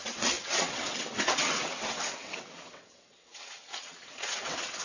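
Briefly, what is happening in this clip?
Gift wrapping paper being ripped off a present and crumpled by hand: irregular bursts of tearing and crinkling.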